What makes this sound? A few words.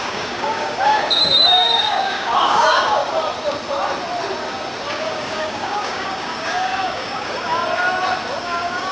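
players' shouts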